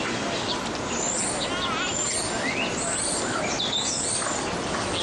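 Small birds chirping and calling, many short rising and falling chirps, over a faint steady outdoor hiss.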